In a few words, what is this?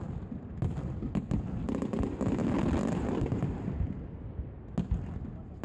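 fireworks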